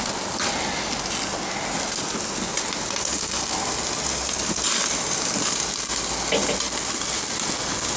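Thin entrecote steaks sizzling on a hot charcoal grill: a steady hiss with scattered small crackles and pops.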